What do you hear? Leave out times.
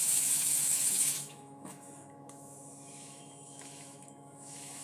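Tap water running steadily.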